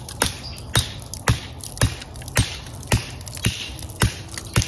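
The flat steel back (poll) of a Nedfoss 15-inch hatchet head hammers a sharpened wooden stake into the ground. There are nine sharp knocks at an even pace of about two a second.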